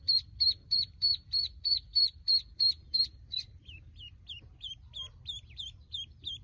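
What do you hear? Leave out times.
Pekin ducklings peeping.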